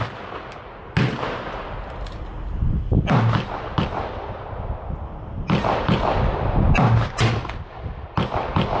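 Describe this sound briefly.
Gunshots at a rifle range.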